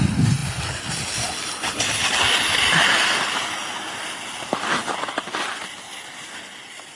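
A bulldog's board sliding over snow, a hissing scrape that swells about two and a half seconds in and then fades steadily as the board glides away down the slope.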